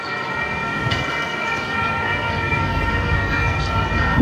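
Diesel locomotive's air horn sounding one long, steady blast of several notes at once as the train approaches, cutting off near the end, over a low engine rumble that grows louder.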